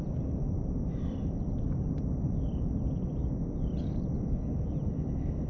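Outdoor riverside ambience: a steady high-pitched insect drone, a few short falling bird chirps, and a constant low rumble underneath.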